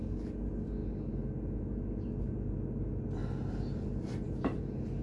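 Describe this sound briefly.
A steady low hum.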